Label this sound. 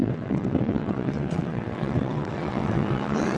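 car engine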